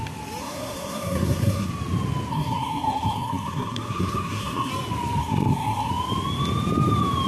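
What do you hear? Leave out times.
A siren wails.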